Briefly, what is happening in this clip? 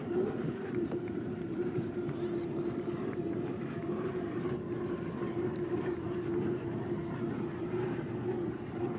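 Unlimited hydroplanes running at racing speed across the water: a steady engine drone at one constant pitch over a rush of noise.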